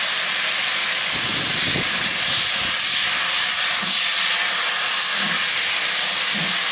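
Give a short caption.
A small saddle-tank steam locomotive runs slowly past with a low rumble.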